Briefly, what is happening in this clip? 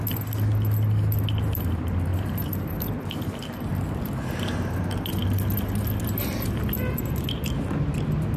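A small dog playing with a plastic bottle cap on concrete: scattered light clicks and taps as the cap is pushed, mouthed and skitters, over a steady low hum.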